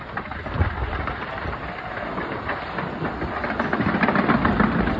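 Fireworks display: a dense, rapid crackle of pops mixed with low booms, the heaviest boom about half a second in, growing denser and louder toward the end.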